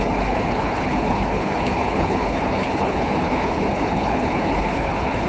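Steady, even rushing noise that does not change, with a couple of faint light clicks.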